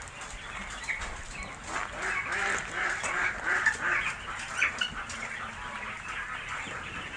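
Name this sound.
quail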